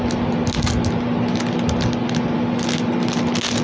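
Plastic packaging crinkling as a small wrapped item is handled and unwrapped, in a few short bursts, the longest near the end. A steady low hum runs underneath.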